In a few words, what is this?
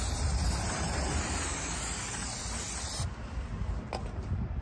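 aerosol spray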